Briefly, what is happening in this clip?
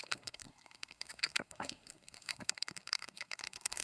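Black plastic zip ties being threaded and pulled tight around a hard drive sitting on a metal ATX power supply, with hands shifting the parts: a long run of irregular clicks, rattles and crackles.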